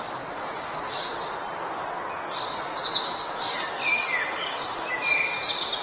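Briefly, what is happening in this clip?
Birds chirping and trilling in many short calls over a steady background hiss, like a recorded nature ambience.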